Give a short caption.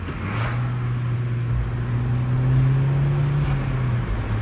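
Mk6 Volkswagen Golf R's turbocharged 2.0-litre four-cylinder, fitted with an ECS Luft-Technik cold air intake, pulling gently through the gears, heard inside the cabin with the window down. The engine note climbs in several pulls over steady road and wind noise.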